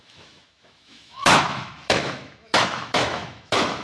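Hand-held naal, homemade iron pipe guns loaded with explosive powder, fired one after another: five loud bangs in about two and a half seconds, starting about one and a half seconds in, each ringing off briefly.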